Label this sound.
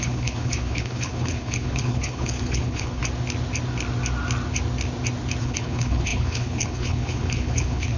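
clock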